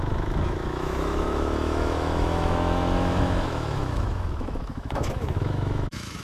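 KTM Duke 390's single-cylinder engine under throttle, its revs climbing smoothly for about four seconds and then falling away, with rushing wind noise. Near the end the engine sound drops off suddenly.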